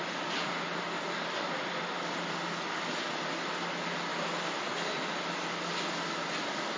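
Steady rushing air in a paint spray booth during spray-painting, over a constant low hum.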